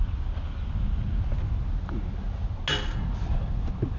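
A putter disc strikes a metal disc golf basket about three seconds in: one sharp metallic clink with a brief ring, over a steady low rumble.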